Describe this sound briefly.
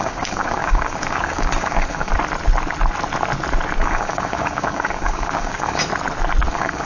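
Thick kadhi (yogurt and gram-flour curry) with pakoras bubbling in a steel pot, a dense crackle of popping bubbles.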